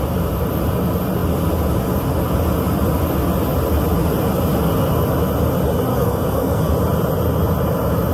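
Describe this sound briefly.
Jet engines of a taxiing Boeing 737 airliner running at low power.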